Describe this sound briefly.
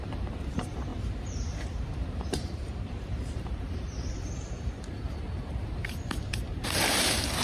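Dry leaf litter and soil rustling and scraping as hands dig at the forest floor, with scattered small clicks and taps in between.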